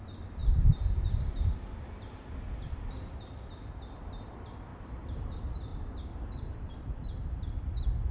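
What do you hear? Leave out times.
GB Railfreight Class 66 diesel locomotive, with its EMD two-stroke V12 engine, approaching at the head of an engineering train.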